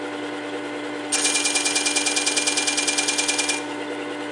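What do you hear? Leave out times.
Work Sharp WS3000 sharpener's motor running steadily, spinning its 120-grit abrasive glass disc.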